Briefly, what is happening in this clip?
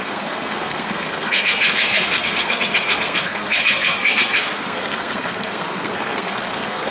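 Rainforest soundscape of animal calls.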